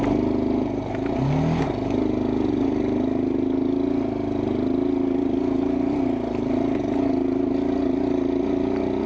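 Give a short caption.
ATV engine running while the quad is ridden along a gravel trail, its pitch shifting up and down a few times with the throttle.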